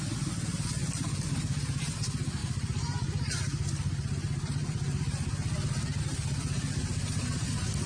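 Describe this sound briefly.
A steady low engine hum with a fast, even pulse, like a motor running nearby, with a few faint clicks over it.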